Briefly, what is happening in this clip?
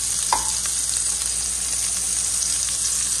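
Pieces of blackened barrel fish frying in hot grease, a steady sizzle.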